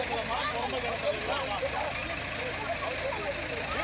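A JCB backhoe loader's diesel engine idling steadily, a low even hum, under the voices of people talking close by.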